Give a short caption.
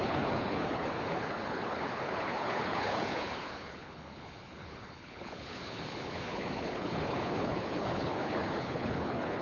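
Small waves breaking and washing up a sandy beach. The surf swells and fades in three long surges, with short quieter lulls between them.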